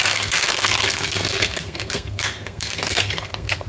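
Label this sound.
plastic wrapper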